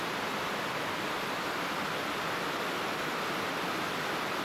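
Steady rush of a fast-flowing mountain creek.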